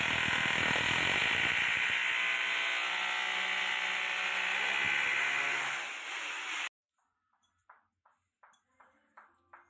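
Corded electric drill boring into the tiled wall beside a PVC water pipe. It runs steadily for about seven and a half seconds, then stops abruptly. After a short pause comes a run of short clicks, about three a second, as a screwdriver turns the screw of the pipe clamp.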